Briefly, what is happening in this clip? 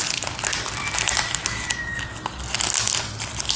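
Foil wrapper of a wafer pack crinkling and crackling in irregular bursts as hands handle it and open it.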